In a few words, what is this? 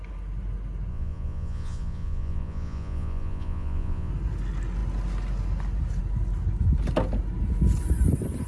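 SUV engine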